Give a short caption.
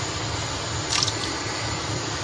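Steady low rumble of a gas stove burner heating a steel pot of water as it comes toward the boil, with a few soft ticks scattered through.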